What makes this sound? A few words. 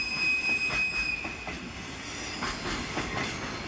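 freight train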